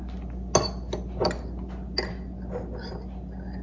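A few light clicks and clinks of a metal spoon on glass, one with a brief glassy ring about two seconds in, as chopped garlic is scooped up.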